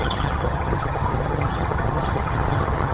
Plymouth, UK - On footbridge, Kinterbury Creek
7 December